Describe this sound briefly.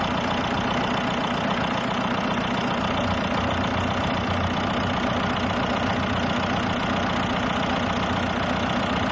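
2011 Mitsubishi Challenger engine idling steadily with an even, rapid beat.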